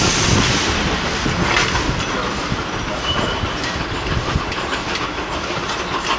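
Steam-hauled passenger train behind steam locomotive 464.202 pulling away, the coach wheels clacking over rail joints and points as the sound slowly fades.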